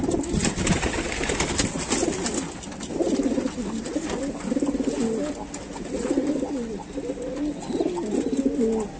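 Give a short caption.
Pigeons cooing continuously in low, wavering calls.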